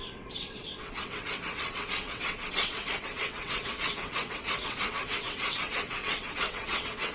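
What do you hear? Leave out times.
A peeled potato being rubbed up and down a metal box grater in quick, steady rasping strokes, with a few short pauses as the grip is changed.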